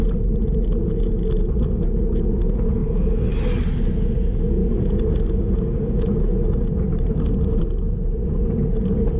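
Bicycle riding at about 37 km/h on rough asphalt, heard from a bike-mounted camera: a steady rumble of wind and tyres with a hum, and frequent small rattling clicks. About three and a half seconds in, a brief rushing hiss as a motorcycle passes close alongside.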